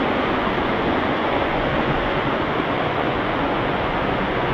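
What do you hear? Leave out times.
Waterfall cascading down a rock face: a steady, even rush of falling water.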